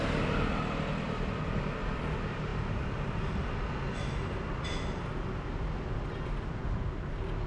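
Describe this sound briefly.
Busy city road traffic heard from a moving motorcycle: a steady low rumble, with several vehicles passing, each swelling up and fading away.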